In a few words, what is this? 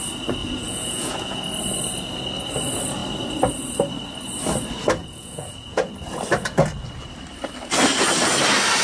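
aerosol spray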